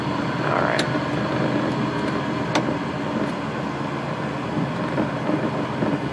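Cabin noise of a high-wing single-engine light airplane rolling out on the runway just after touchdown: the engine running low and steady under a constant rush of air and wheel noise, easing off slightly, with two sharp clicks about a second and about two and a half seconds in.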